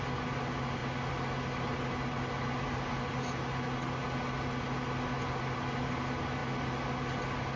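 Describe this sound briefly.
Steady low hum with a hiss from a running desktop computer's cooling fans and power supply, unchanging throughout, with a few faint high ticks.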